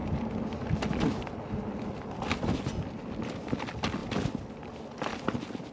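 Fat-tire electric bike being ridden, heard from a camera mounted on the bike: low rumble of tyres and wind with a dozen or so scattered knocks and rattles from the frame and suspension over the bumps.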